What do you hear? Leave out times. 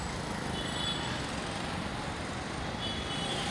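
Busy city road traffic: a steady drone of mixed engines from auto rickshaws, trucks, motorcycles and cars.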